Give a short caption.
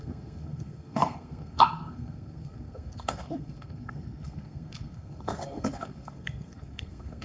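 A French bulldog licking an ice pop, with a man licking his own alongside: a continual run of short wet licks and smacks.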